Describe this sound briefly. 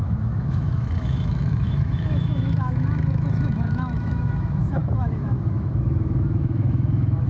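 Street traffic at a busy roadside market: a steady, loud low rumble of vehicle engines, with people talking in the background.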